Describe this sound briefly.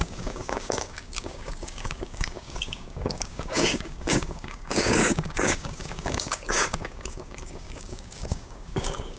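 Close-up sounds of a person biting and chewing spicy sauce-coated seafood: a steady run of small wet clicks.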